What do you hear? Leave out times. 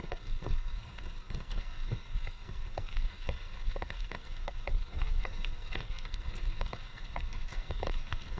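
Mountain bike ridden fast down a leaf-covered dirt trail: a steady low wind rumble on the camera with dense, irregular crackling and clattering as the tyres run over the ground and the bike jolts over bumps.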